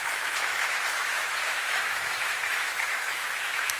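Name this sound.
applause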